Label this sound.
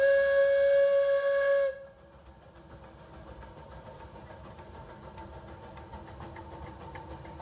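steam locomotive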